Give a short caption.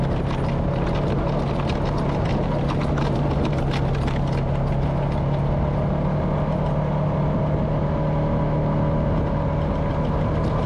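Honda FourTrax Foreman ATV's single-cylinder four-stroke engine running steadily at trail speed on sandy dirt.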